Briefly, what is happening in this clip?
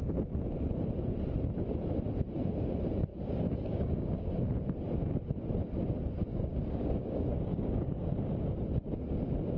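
Steady wind rumble buffeting the microphone of a moving motorcycle taxi, with the motorcycle's engine running beneath it.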